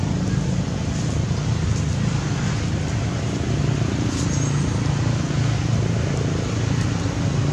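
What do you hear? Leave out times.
Steady low outdoor rumble with no distinct calls or knocks.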